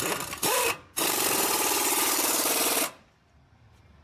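A pneumatic wrench driving a bolt on the front brake assembly. It runs in two short bursts, then steadily for about two seconds with a rapid, even hammering rattle, and stops sharply.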